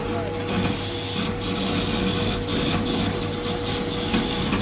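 Desktop CO2 laser cutter running a cutting job: the laser head's stepper motors whir as the gantry moves it across the bed, over a steady hum from the machine.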